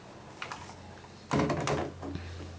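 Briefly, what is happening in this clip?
Plastic Power Rangers Dino Charge toys being handled on a tabletop.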